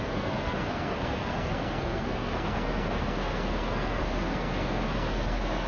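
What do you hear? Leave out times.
Whitewater rapids of a fast, glacier-fed mountain river rushing over stones and boulders: a loud, steady rushing noise.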